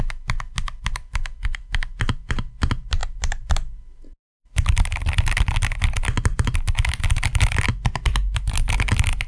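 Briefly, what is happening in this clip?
MelGeek Mojo84 mechanical keyboard with custom Kailh Box switches, a polycarbonate plate and a chambered silicone mute pad, its keys pressed one after another in a quick run of clicky keystrokes.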